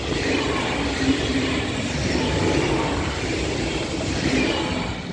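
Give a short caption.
Regional passenger train passing close by at speed.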